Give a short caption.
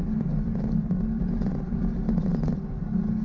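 John Deere 329E compact track loader's diesel engine running under work, with a few knocks from the machine at work.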